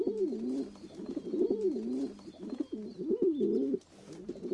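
Domestic pigeon cooing: low coos that glide up and down in pitch, repeated in about four bouts with short dips between them.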